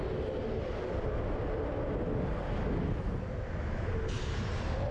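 Longboard wheels rolling fast on asphalt, a steady low rumble with wind on the microphone, and a short hiss about four seconds in.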